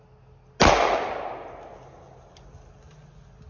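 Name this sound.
pistol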